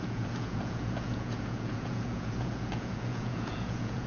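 A steady low electrical hum of room noise, with faint light scratches and ticks of a stylus being drawn across a graphics tablet.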